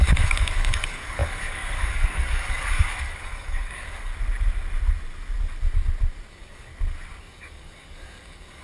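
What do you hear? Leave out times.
Skis running fast over packed snow, heard through a helmet-mounted GoPro: a loud rush of wind and scraping with frequent knocks and clatters.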